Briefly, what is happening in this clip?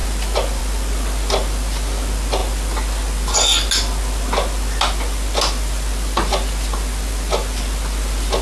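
Light clicks and taps of a steel template and dial test indicator being handled and set against a lathe's cross slide.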